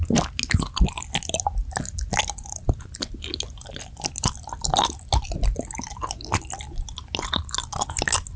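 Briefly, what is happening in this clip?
Close-miked ASMR chewing of soft, fudgy planet-shaped chocolates, which have not been frozen, with many short sticky mouth clicks and smacks coming steadily.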